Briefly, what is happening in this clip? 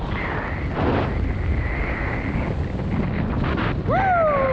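Wind rushing over a skydiver's helmet-camera microphone during the descent under an open parachute canopy.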